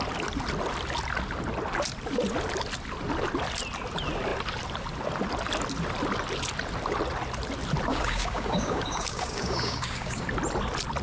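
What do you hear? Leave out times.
Kayak paddling: paddle blades dipping and splashing in the river.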